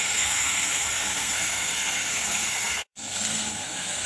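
Ridge gourd, tomato and onion frying steadily in a kadai, a continuous sizzle that cuts out briefly about three seconds in.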